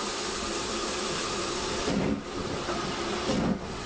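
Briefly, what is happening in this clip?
Southern Railway S15 class 4-6-0 steam locomotive No. 506: a steady hiss of steam.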